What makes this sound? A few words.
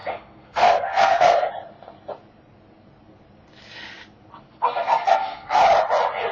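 talking doll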